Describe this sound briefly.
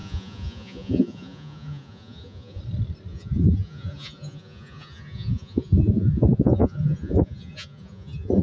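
A passing road vehicle.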